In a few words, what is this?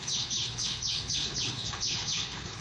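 bird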